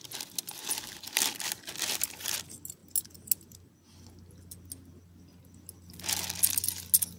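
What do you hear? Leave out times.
Metal ID tags jingling on a small dog's collar, with scattered clicks and rustles.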